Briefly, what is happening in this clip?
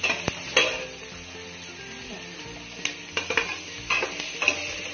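Garlic and onion sizzling in hot oil and butter in a pan, with a spatula clicking and scraping against the pan as they are stirred. The stirring clicks come in clusters.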